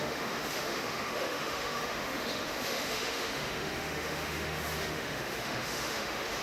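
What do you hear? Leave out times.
Steady ambient noise of a busy indoor lobby.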